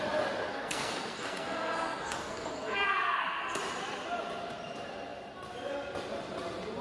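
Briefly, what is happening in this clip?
A badminton rally: rackets striking the shuttlecock in a string of sharp hits echoing around a large hall.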